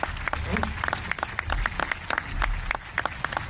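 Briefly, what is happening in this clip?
Scattered applause from a small seated audience, the individual hand claps clearly separate.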